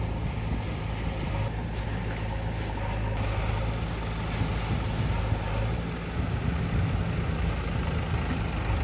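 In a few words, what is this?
diesel engine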